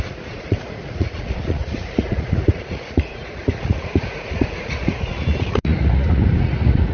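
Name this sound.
footsteps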